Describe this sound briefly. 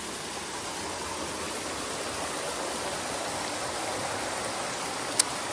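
Stream water spilling over a small wooden weir and churning into the pool below, a steady rush that grows gradually louder.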